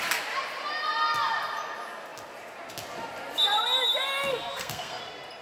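A volleyball bouncing with sharp thuds on a hardwood gym floor, several times at irregular spacing, mixed with girls' voices calling out. A short, steady, high whistle sounds about the middle.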